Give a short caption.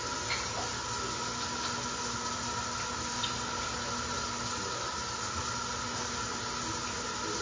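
Kitchen sink faucet running in a steady rush while hands are washed under it, with a faint steady tone in the flow.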